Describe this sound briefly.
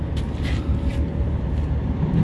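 A steady low mechanical hum, with a few faint clicks over it.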